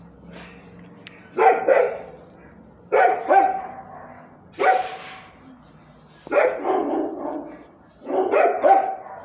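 A dog barking in short runs of one to three barks, starting about a second in and recurring every second or two.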